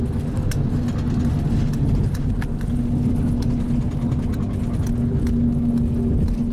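Cabin noise inside a Van Hool Astromega double-decker bus on the move: a steady low drone of engine and road, with a humming tone that fades in and out and scattered light clicks.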